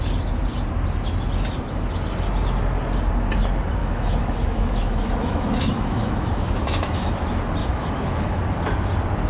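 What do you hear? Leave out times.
City street noise: a steady low rumble of traffic and wind on the microphone.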